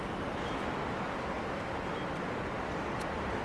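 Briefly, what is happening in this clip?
Steady road traffic noise, an even rumble and hiss of passing vehicles.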